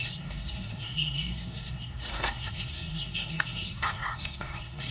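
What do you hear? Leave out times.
Scattered sharp clicks and cracks of a knife cutting and prying open a mud crab's shell on a wooden board. A steady high whine and a low hum run underneath.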